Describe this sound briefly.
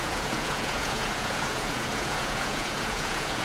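Steady rain falling, an even hiss with no thunder.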